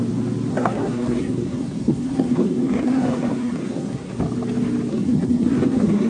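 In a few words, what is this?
trolling motor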